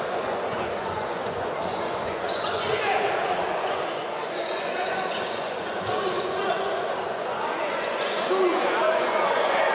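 Basketball being dribbled on a hardwood court, with crowd voices and shouts echoing through a large sports hall.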